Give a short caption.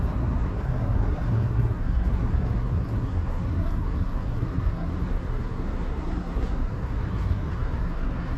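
City street traffic: a steady rumble of cars and buses passing.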